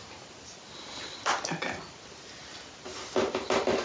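A long spoon clinking and knocking against a tall glass pitcher as sangria packed with chopped fruit is stirred: one sharp click, then a quick run of several knocks near the end.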